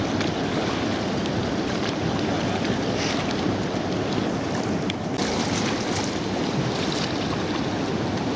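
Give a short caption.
Flowing river water rushing steadily, with a few brief splashes scattered through.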